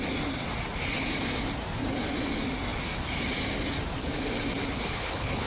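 A man breathing close to the microphone, faint and steady, each breath in or out lasting about a second.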